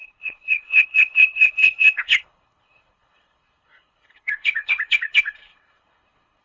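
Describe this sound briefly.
A bird singing two short phrases of quick repeated chirps.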